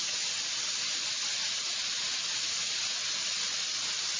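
Spray gun hissing steadily as it sprays a solvent-based peelable coating mixed with webbing agent onto a bicycle wheel, without a break.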